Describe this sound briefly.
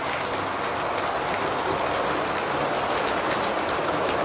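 HO scale model train running along the track: a steady rolling noise with faint scattered clicks from the wheels.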